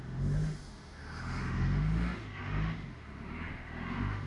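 Off-road vehicle engine driven along a dirt trail, its revs rising and falling in uneven swells.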